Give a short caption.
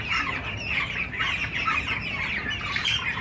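A large flock of young broiler chicks peeping continuously, many calls overlapping into a dense chatter.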